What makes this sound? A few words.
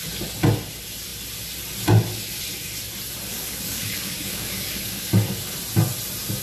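water tap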